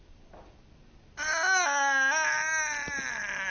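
A loud, high-pitched wailing cry, like a crying baby, starts about one and a half seconds in and carries on, wavering and slowly falling in pitch.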